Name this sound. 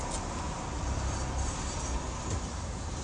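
car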